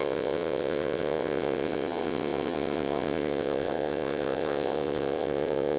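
Oxford OXSW5800 gasoline chainsaw's two-stroke engine running steadily with no load, not cutting.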